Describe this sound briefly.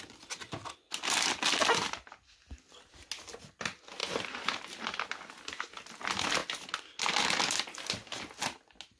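Thin plastic bag crinkling and rustling in irregular bursts as a bagged rifle is handled and pulled from a hard case's foam insert.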